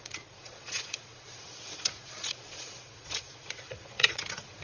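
Small plastic bottles and cups being handled, with scattered light clicks and taps as the caps are put back on the bottles.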